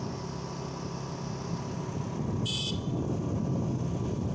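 Steady engine and road noise of a moving two-wheeler, heard from the rider's seat, getting a little louder after a brief high-pitched horn beep about two and a half seconds in.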